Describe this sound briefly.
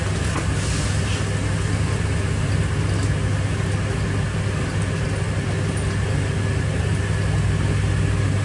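Diesel engine of a semi-tractor with a dump trailer running steadily at idle, a low constant drone, with a few faint clicks.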